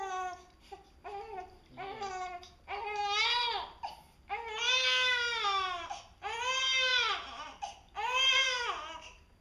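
A one-week-old newborn baby crying in repeated wails, about eight cries of roughly a second each, every one rising and then falling in pitch, with short breaks between.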